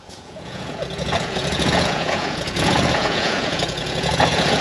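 A motor vehicle's engine running, growing louder over the first couple of seconds and then holding steady.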